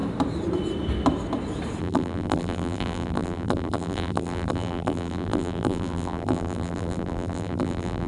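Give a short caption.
Stylus writing on an interactive smart board's screen: many small irregular taps and rubs as handwriting goes on, over a steady background noise.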